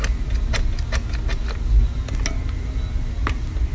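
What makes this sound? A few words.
remote control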